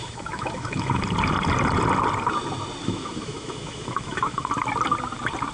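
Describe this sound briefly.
Scuba diver's regulator breathing heard underwater.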